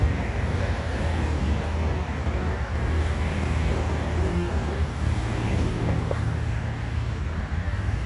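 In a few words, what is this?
siren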